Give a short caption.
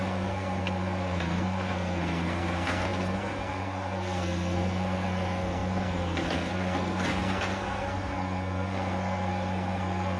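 Tigercat H822C tracked harvester's diesel engine running steadily under hydraulic load while its Log Max 7000XT head swings down and grips a white pine log. A few sharp knocks and cracks sound at intervals.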